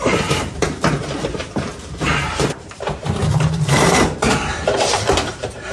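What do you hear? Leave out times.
Hand-handling noises from a wire bundle in corrugated plastic loom being pulled and pushed into place.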